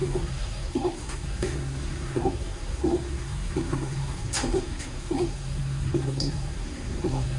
Fermentation airplaintation 09/07/2020
Air gaps releasing an air during fermentation process of apple cider making